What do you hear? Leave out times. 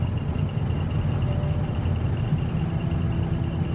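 Diesel engines of parked dekotora trucks idling, a steady low rumble, with a steady high-pitched tone over it.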